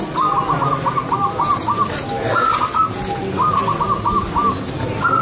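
Zebra dove (perkutut) singing: short cooing phrases alternate with longer runs of quick, staccato cooing notes, several phrases in a row.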